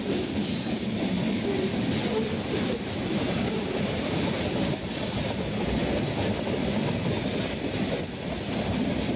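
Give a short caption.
Freight cars of a long mixed freight train (covered hoppers, tank cars, boxcars) rolling past: a steady rumble and rattle of steel wheels on the rails.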